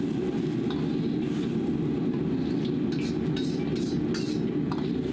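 Steady loud roar of a gas wok burner under a wok of boiling broth, with a metal ladle and perforated strainer clinking against the wok several times in the latter half.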